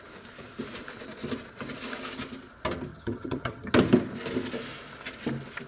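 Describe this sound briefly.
Combination microwave-grill oven door opened with a clunk.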